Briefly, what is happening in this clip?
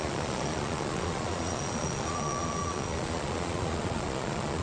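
Stainless-steel electric passenger train passing close by on the rails.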